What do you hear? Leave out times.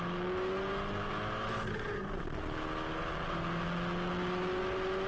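Turbocharged CA18DET four-cylinder of a 1992 Nissan 200SX revving hard, its pitch climbing and dropping several times.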